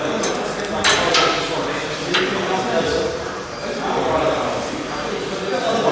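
Sharp metallic clinks from a Smith machine bar being unhooked to start a set of presses: two close together about half a second in, a third a second later. Under them runs a murmur of voices and gym noise.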